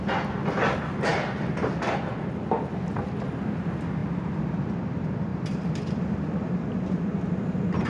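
Distant tracked excavator's diesel engine running steadily while it tears into a building, with scattered metallic clanks and scrapes of debris, several in the first two seconds and the loudest near the end.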